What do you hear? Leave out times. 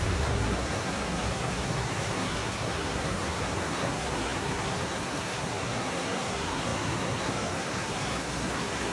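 Heavy rain pouring down steadily in a dense hiss.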